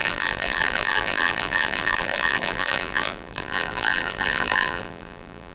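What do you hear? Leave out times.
Stainless-steel wire whisk beating soy milk and sugar in a ceramic bowl, its wires rattling and clinking against the bowl in rapid strokes. A few short strokes come first.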